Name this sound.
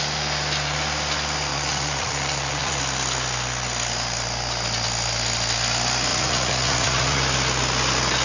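tractor engine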